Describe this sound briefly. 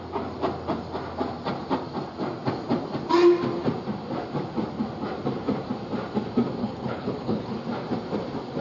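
WD Austerity 2-8-0 steam locomotive No. 90733 running slowly into the station.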